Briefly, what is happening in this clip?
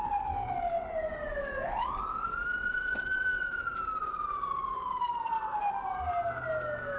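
Two police car sirens wailing out of step.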